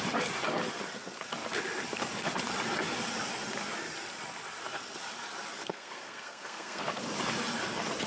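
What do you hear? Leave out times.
Santa Cruz Bronson full-suspension mountain bike riding fast down a dirt forest trail.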